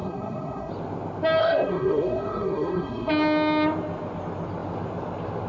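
Class 37 diesel locomotive's two-tone horn sounding in the distance: a high note about a second in, then a lower note just under two seconds later, over a steady background rumble.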